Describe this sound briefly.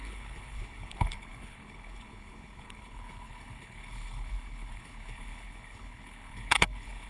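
Dirt bike riding a rough woodland trail, heard from a helmet camera: a steady rushing noise of engine and wind, broken by several sharp knocks.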